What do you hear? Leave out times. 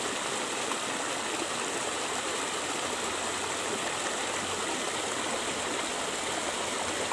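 Small river running fast over rocks in a shallow riffle, giving a steady rushing of water.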